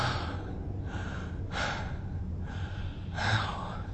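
A man breathing heavily through an open mouth in ragged gasps, about one a second, the strongest near the end, over a low steady hum.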